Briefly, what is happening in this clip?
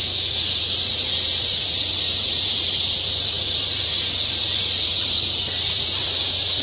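Steady high-pitched hiss of an insect chorus in forest, unbroken and even throughout.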